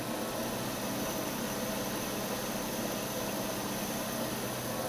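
Jet JMD15 round column mill running steadily at about 1,900 spindle RPM, its three-phase motor driven by a VFD: a steady mechanical hum.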